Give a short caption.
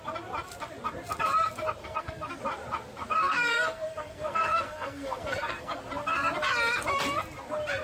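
Pheasants clucking and calling.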